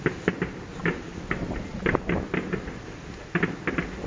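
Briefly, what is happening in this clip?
Distant fireworks display.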